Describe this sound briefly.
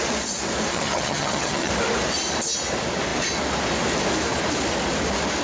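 Grain train's covered hopper cars rolling past: a steady, loud rumble of steel wheels on rail, with occasional clicks as wheels cross rail joints.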